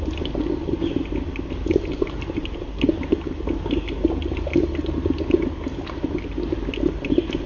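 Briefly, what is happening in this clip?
Red fish curry simmering in a stainless steel pot, bubbling with a steady run of small pops.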